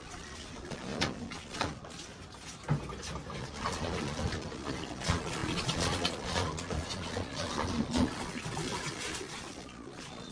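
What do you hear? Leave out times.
Water splashing as pigeon drinkers are filled from a bucket. The drinkers knock and clatter repeatedly as they are handled, and pigeons coo now and then.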